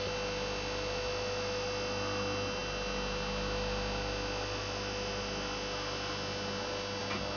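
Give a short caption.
Hydraulic press running with a steady pump whine.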